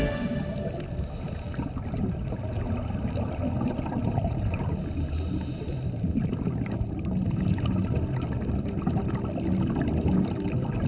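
Underwater sound picked up by a diving camera: a muffled, steady watery rush with irregular gurgling.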